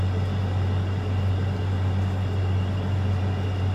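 Steady low hum with an even hiss underneath, unchanging throughout: the room's background noise from a running appliance or electrical hum.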